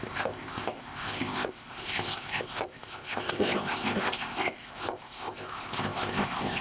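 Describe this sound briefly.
Wooden spoon beating thick cake batter in an aluminium pot.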